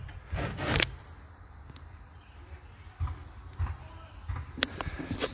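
Scattered footsteps and light knocks, about half a dozen spread over a few seconds, from someone walking around inside a small wooden cabin frame, with handling rumble on the microphone.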